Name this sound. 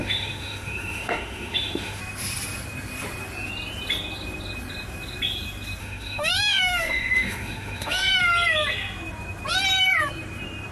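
kitten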